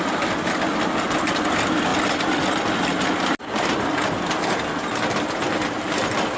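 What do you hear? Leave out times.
Water-well drilling rig running, a loud, steady mechanical clatter with a faint hum beneath it, broken by three very short dips.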